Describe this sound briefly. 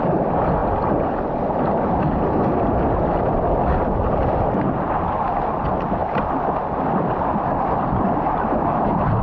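Whitewater splashing over the bow of a kayak.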